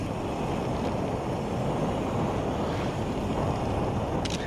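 Wind buffeting the microphone of an action camera on a moving mountain bike: a loud, steady low rumble with no break.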